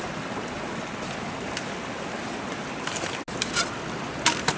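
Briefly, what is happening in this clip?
Stream water running steadily.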